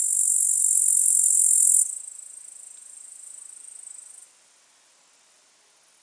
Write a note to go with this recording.
lone grashopper at Armaliskiai mound...